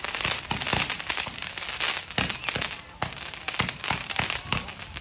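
Fireworks going off close by: a rapid, irregular string of bangs and pops with crackling between them.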